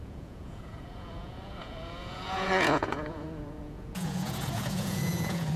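Rally car approaching at speed, its engine note climbing to a loud pass close by about two and a half seconds in, then falling away. After a cut, another rally car runs at steady high revs, its tyres hissing on wet tarmac.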